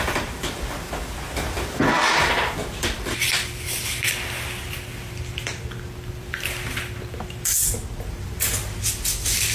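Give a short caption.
A chair squeaking now and then: a string of short, faint squeaks and creaks.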